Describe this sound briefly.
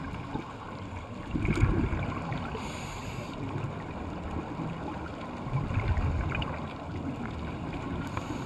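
Scuba regulator breathing heard underwater through a camera housing.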